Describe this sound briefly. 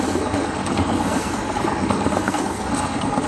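Colamark A117 drum-wrap bottle labeling machine.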